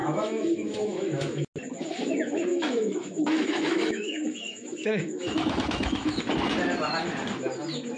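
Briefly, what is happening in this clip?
Domestic fancy pigeons (masakali and siraji) cooing continuously, with many short high chirps mixed in.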